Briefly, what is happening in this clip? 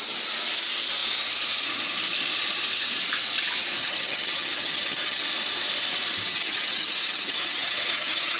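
Kitchen sink faucet running steadily into the sink.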